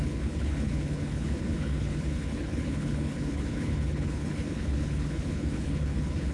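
Cabin noise inside a Boeing 737 taxiing: a steady low rumble of the jet engines at low power, with a faint steady hum above it.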